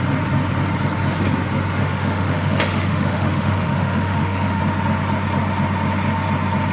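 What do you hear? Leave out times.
RC Scania R730 model truck's sound module playing a simulated V8 engine idle through its small speaker.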